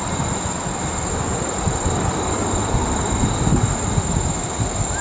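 A steady, high-pitched chorus of insects, with low wind rumble on the microphone and a short whistle near the end.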